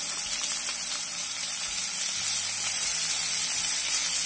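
Chopped cabbage, capsicum, garlic and ginger sizzling in hot oil in a kadai over medium heat as they are sautéed: a steady, even hiss.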